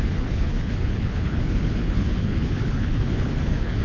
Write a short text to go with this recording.
Recorded with a Zoom H4N and electret microphones placed down a rabbit hole.